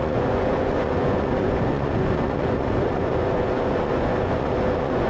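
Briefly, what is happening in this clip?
A model glider's motor and propeller run at a steady pitch, heard from a camera on the aircraft under heavy wind noise.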